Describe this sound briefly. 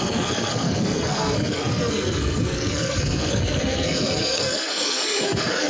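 Zipline trolley running fast along its steel cable: a steady rushing hiss, with wind on the microphone rumbling underneath.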